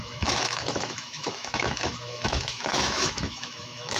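Plastic soft-bait packaging crinkling and rustling in irregular bursts as it is handled.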